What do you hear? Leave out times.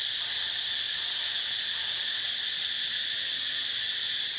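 Steady, high-pitched drone of an insect chorus, an unbroken buzzing that holds the same level throughout.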